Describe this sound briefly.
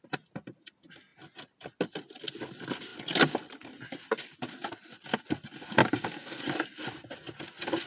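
A delivered cardboard package being opened by hand: irregular rustling, scraping, tearing and clicking of the box and its packing.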